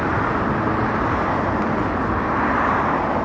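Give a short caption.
Road traffic: cars and motorbikes passing one after another on a multi-lane road, the tyre and engine noise swelling and fading with each vehicle.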